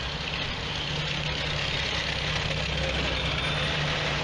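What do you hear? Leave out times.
Tractor engines running in a passing line of parade tractors.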